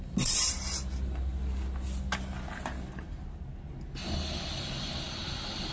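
A loud metal clank about half a second in as the iron kadai is lifted off the burner, a couple of light clicks, then the LPG stove's gas burner catches from a match and hisses steadily from about two-thirds of the way through.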